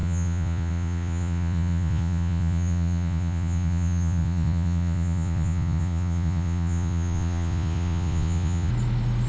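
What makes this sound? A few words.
fire engine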